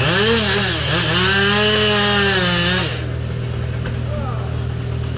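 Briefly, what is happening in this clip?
An engine runs steadily at a low drone throughout.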